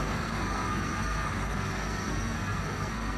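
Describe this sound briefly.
South Western Railway Class 159 diesel multiple unit pulling away from the platform, its engine and transmission whine fading gradually as it draws off. A steady low diesel rumble continues underneath.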